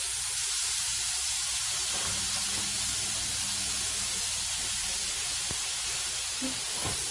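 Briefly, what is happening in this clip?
Flour-dredged shrimp deep-frying in hot oil in a pan, a steady sizzle.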